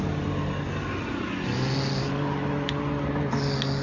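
A person imitating a truck engine by mouth: a steady buzzing drone, breaking off briefly once for breath. Two sharp plastic clicks about two and a half and three and a half seconds in come from the toy excavator's arm being worked.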